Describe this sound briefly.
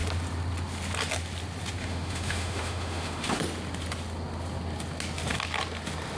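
Short crunching steps in dry leaf litter, most likely a whitetail deer walking.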